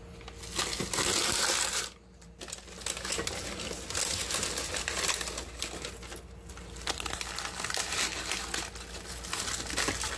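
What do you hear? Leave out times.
Paper food wrappers and a paper fry pouch crinkling and rustling as fried chicken and fries are handled by a plastic-gloved hand.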